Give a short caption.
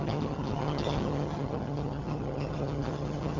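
Tram running on its rails, heard from inside the car.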